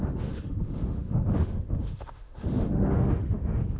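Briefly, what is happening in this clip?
Gusting wind buffeting the camera microphone in a heavy rumble that rises and falls, with footsteps on the dry leaf litter of a dirt trail.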